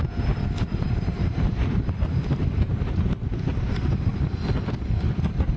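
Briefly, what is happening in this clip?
Wind buffeting the microphone: a loud, choppy, irregular low rumble with no clear engine note.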